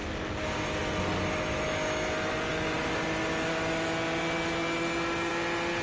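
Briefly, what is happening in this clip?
Revolution A-1 500SC prototype race car's engine heard from the cockpit at full throttle.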